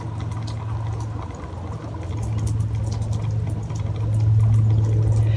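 Low steady hum that grows a little louder partway through, with faint small water sounds and tiny scattered clicks from shallow water in an enamel basin.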